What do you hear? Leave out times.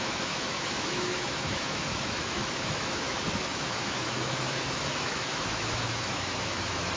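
Steady, even hiss of heavy rain.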